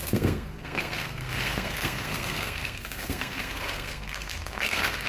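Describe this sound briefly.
Hands handling and prying open a polystyrene foam box wrapped in plastic inside a cardboard carton: irregular crunching, crinkling and scraping of foam, plastic film and cardboard.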